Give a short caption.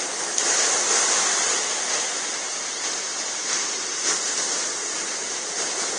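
Sea surf washing onto a sandy beach.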